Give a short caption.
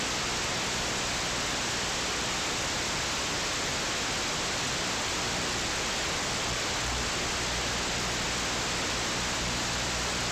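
Loud, steady static hiss from the analog FPV video receiver's audio channel, recorded by the EV800D goggles.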